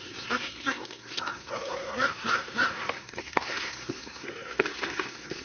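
Ducks quacking several times in short calls, with water from a garden hose running and splashing over a plastic poultry waterer.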